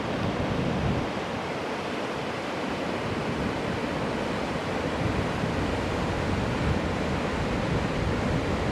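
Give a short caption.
Waterfall pouring into a plunge pool, a steady loud rush of falling water spread across low and high pitches, with no let-up: the lowest of the Riva (Reinbach) Falls.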